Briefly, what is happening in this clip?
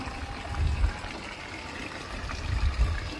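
Steady trickle and splash of water flowing into a swimming pool from its circulation return, fed by a solar-powered pool pump.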